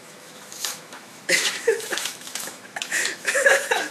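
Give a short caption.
A sheet of printer paper rustling and crackling in a series of short bursts as a cat paws and pulls it out of an inkjet printer's output tray, one sharp crackle the loudest.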